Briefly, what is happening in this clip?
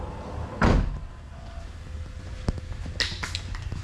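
Scattered knocks and rustling clatter over a faint steady hum.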